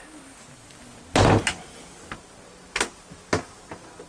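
Galley storage doors on a boat being shut. There is one loud knock about one and a half seconds in, then a few lighter clicks and knocks.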